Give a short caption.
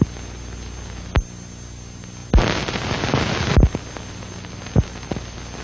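Blank stretch of an old film soundtrack.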